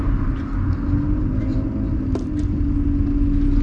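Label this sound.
engine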